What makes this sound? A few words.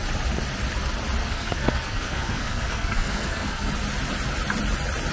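rain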